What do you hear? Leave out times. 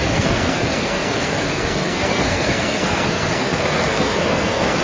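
Creek water rushing over rocks and through rapids: a steady gushing.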